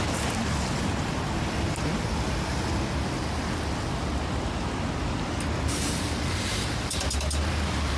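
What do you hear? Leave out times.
City street traffic: a steady rush of passing vehicles.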